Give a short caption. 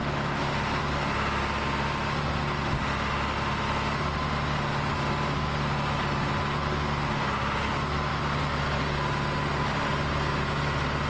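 John Deere 550G crawler dozer's diesel engine idling.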